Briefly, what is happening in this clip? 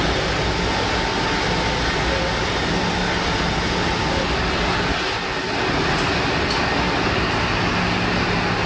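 Loud, continuous din of a container ship's engine room under way: diesel machinery, pumps and ventilation running together, with steady low hums under the noise.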